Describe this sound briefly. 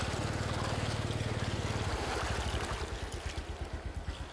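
A 2009 Suzuki Shogun RR moped's engine running steadily as it wades through floodwater about a foot deep, its front wheel throwing up a constant rush of splashing water.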